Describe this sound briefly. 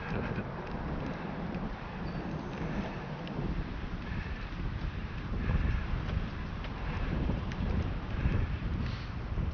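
Wind buffeting a GoPro 7's microphone on a moving bicycle: a steady, gusting rumble with bike and tyre noise from riding a wet paved trail underneath.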